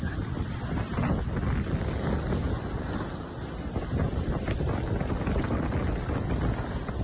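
Strong wind buffeting the microphone, with surf washing against the rocks below.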